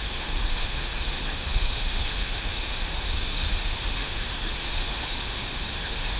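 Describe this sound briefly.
Shallow creek water rushing over rocks in riffles and small rapids: a steady, even rush.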